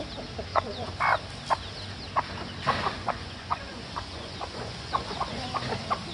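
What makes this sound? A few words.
chicken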